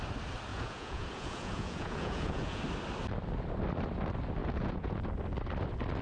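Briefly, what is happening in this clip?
Wind buffeting the microphone over the rush of breaking waves and white water along the hull of a 34-foot sailboat driving through rough seas.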